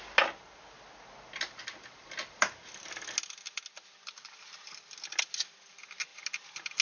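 Scattered light clicks and taps of gloved hands handling an NVR switch box and tucking its cable into place, starting about one and a half seconds in.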